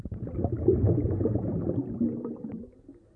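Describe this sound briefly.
Scuba diver's exhaled bubbles from a regulator, heard underwater: two bubbling rumbles.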